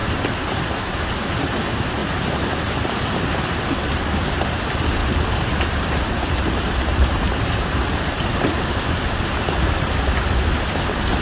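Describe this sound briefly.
Heavy rain falling steadily on a camper's roof, heard from inside: a dense, even hiss of rain with scattered single drops standing out.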